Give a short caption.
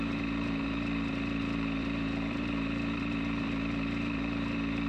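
Fichtel & Sachs Stamo ST-204 single-cylinder two-stroke engine driving a generator, running at a steady, unchanging speed.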